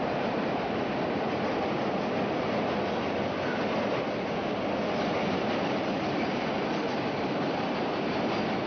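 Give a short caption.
Autorack freight cars rolling steadily across a steel truss railroad bridge, with the continuous noise of their wheels on the rails.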